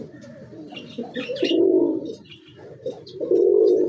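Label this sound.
pigeon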